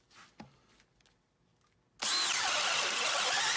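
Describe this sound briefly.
Makita XPH10 brushed cordless hammer drill, in drill mode on speed 2, boring a 1-inch self-feeding auger bit into a wooden beam.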